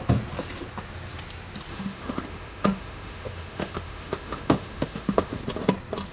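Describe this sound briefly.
Irregular clicks, knocks and scrapes of a plastic bottle as a puppy chews and paws at it, knocking it against the plastic crate, with a few louder knocks.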